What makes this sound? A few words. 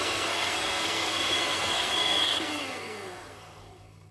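kitchen appliance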